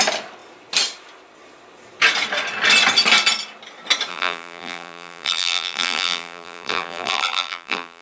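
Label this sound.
dishes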